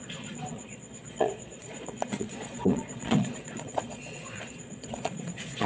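Scattered soft knocks and clicks of a plastic phone back cover and a glue tube being handled while adhesive is run along the cover's edge. The loudest knock comes about two and a half seconds in and another near the end.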